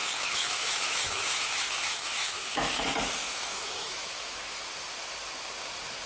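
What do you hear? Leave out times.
Turkey breast strips sizzling in a hot nonstick pan.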